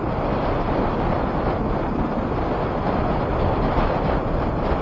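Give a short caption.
Loud, steady wind noise buffeting the microphone on a moving motorcycle at road speed.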